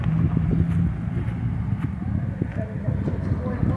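Street ambience with a steady engine hum from traffic that fades about a second in, and irregular soft thuds of footsteps on grass.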